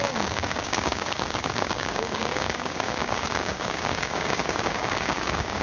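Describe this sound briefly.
Steady rain falling on plastic tarp roofing and stony ground, a dense run of small drop hits.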